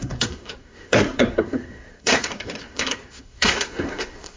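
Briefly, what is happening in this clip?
Irregular metallic clicks and clanks of a wrench and the factory floor shifter of a 1987 Oldsmobile 442 as the shifter is unbolted and worked loose, about a dozen sharp knocks of varying loudness.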